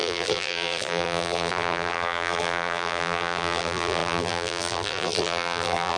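Skateboard wheels rolling over concrete, a steady rolling noise, with a sharp clack about a second in and a few lighter clicks near the end.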